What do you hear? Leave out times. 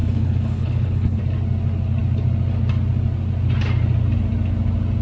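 A vehicle engine idling with a steady low hum.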